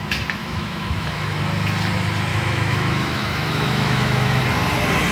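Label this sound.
vehicle engine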